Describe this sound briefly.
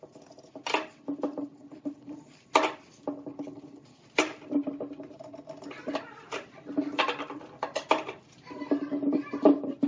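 Metal F-style bar clamps clacking and rattling as they are fitted around a glued wooden block and their handles tightened.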